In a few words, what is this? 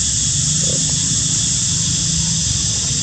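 rooster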